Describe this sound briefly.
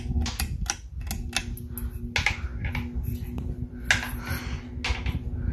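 Hampton Bay Littleton ceiling fan running, its motor humming steadily, with irregular sharp clicks and ticks over the hum.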